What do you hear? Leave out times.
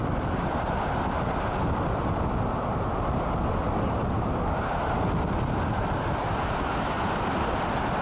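Steady wind rushing over the camera's microphone on a tandem paraglider in flight, a loud, even roar with no engine tone.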